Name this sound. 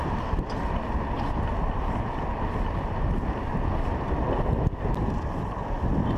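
wind noise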